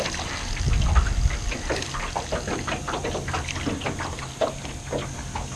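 Small waves lapping and splashing against a small boat's hull in irregular little slaps, with a low wind rumble on the microphone about a second in.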